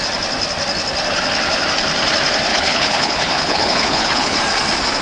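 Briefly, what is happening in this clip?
Miniature ridable live-steam locomotive running past close by.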